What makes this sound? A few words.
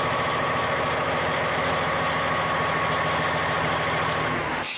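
truck engine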